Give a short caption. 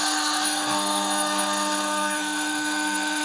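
3040 CNC router milling aluminium with an end mill: a steady spindle whine over a cutting hiss.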